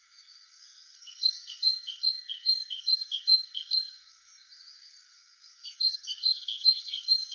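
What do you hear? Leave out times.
A songbird singing two phrases, each of about seven quick, evenly repeated notes.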